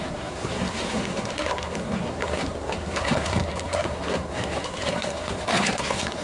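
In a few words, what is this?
pouring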